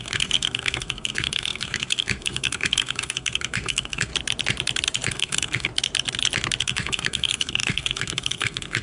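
Fast touch-typing on a custom Minerva mechanical keyboard with Lavender linear switches, a carbon fiber plate and GMK keycaps: a steady, rapid stream of keystrokes, many a second, as in a 116-words-a-minute typing test.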